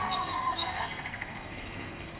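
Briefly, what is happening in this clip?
Nightingale singing outside.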